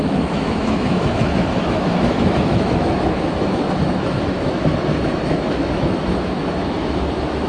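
Model trains running on a layout's track: a steady rumble of wheels and motors on the rails.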